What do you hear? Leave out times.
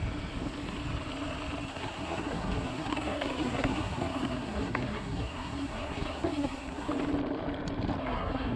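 Mountain bike riding a dirt singletrack, the tyres and frame rattling over the rough trail while wind buffets the camera microphone. A steady hum runs under it for much of the ride.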